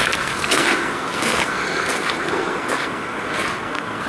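Walking boots crunching through slushy snow and icy mud, footsteps at a steady walking pace.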